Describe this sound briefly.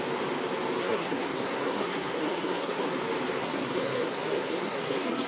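Steady mechanical hum, like a fan or blower.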